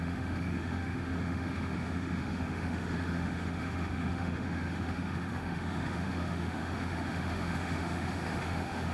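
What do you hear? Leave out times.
Kubota DC-105X rice combine harvester running steadily while it cuts the crop, its engine giving a constant low hum.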